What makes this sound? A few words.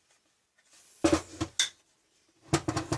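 handling noise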